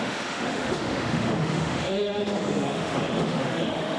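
Several electric 1/10-scale 4WD RC buggies racing on a hard indoor floor, giving a steady mix of motor whine and tyre noise that echoes around the hall. A short rising whine comes a little past halfway as a car accelerates.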